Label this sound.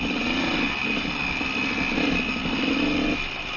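motorcycle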